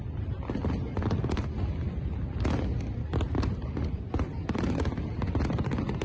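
Large aerial fireworks display: many sharp bangs from bursting shells in quick, irregular succession over a continuous low rumble.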